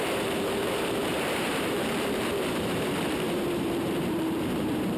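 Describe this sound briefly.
Inline-four engine of a 2004 Honda CBR1000RR Fireblade at full throttle.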